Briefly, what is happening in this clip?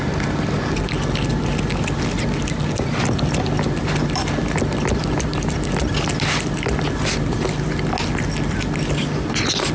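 Persian cats eating wet cat food from plastic bowls: irregular wet chewing, smacking and clicking sounds, over a steady low hum.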